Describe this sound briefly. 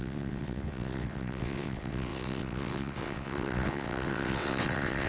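Quad bike (ATV) engines running and revving as several machines ride over sand, the pitch rising and falling.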